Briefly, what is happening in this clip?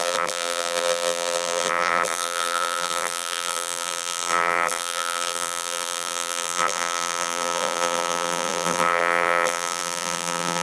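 A turning tool cutting a spinning wooden handle on a wood lathe: a continuous scraping hiss as it peels off shavings, broken by a few brief pauses when the tool lifts off the wood. The lathe hums steadily underneath.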